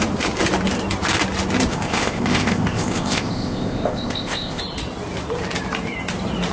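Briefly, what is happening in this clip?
Handling sounds of a cardboard jelly-powder box and a spoon at a small glass jar on a wooden cutting board: scattered clicks, taps and rustles.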